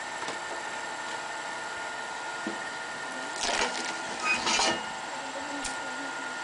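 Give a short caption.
Electric cone (screw) log splitter: its motor-driven spiral cone runs with a steady hum while logs pushed onto it crack and split apart.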